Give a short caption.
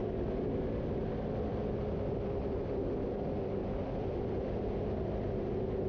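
Vehicle driving steadily along a gravel road: the engine runs at an even pitch that wavers slightly, over continuous tyre and road noise.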